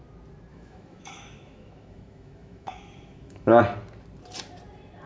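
Light handling noise from dial thermometers and their paper price tags: a few faint clicks and paper rustles, with a short spoken syllable about three and a half seconds in.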